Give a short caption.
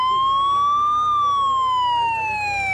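Siren of a police escort motorcycle leading a bike race, loud and close.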